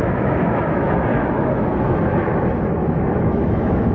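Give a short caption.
Airbus A321 jet engines at takeoff thrust as the airliner lifts off and climbs past, the engine tones falling in pitch.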